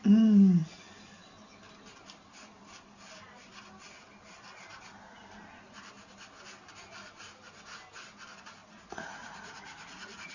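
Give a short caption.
Pencil strokes scratching and rubbing on sketchpad paper, faint and continuous.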